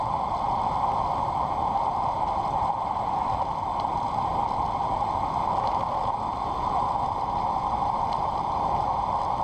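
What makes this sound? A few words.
wind noise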